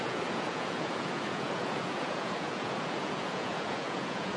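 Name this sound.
waterfall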